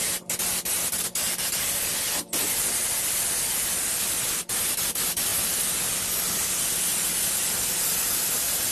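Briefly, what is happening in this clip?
Compressed-air applicator gun spraying Raptor bed liner: a loud, steady hiss that drops out for a moment several times as the trigger is released.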